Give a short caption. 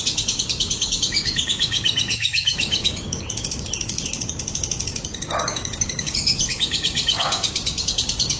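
Lovebird chattering in long, unbroken, rapid high-pitched trills, the drawn-out 'ngekek' call used as a lure to set other lovebirds calling.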